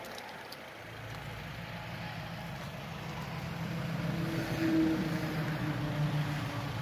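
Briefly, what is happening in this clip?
Volkswagen Touran's 1.9 TDI four-cylinder turbodiesel idling with a low, even hum.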